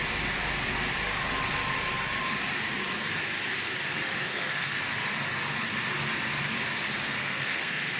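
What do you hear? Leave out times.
Cheetos-style snack production line running: a steady rushing hiss of machinery.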